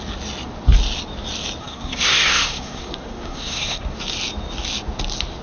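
Spatula scraping and cutting crumbly butter-and-flour cookie dough against a glass bowl in a series of short strokes, with one longer scrape near the middle. A single loud thump comes about half a second in.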